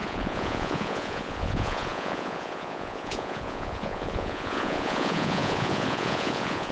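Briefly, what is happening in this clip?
Rushing river rapids and water churning around a man wading waist-deep as he drags a loaded canoe upstream, with a few brief knocks along the way.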